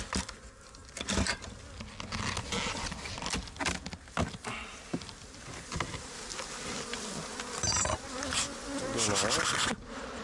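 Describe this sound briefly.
Agitated honeybees buzzing around an opened hive.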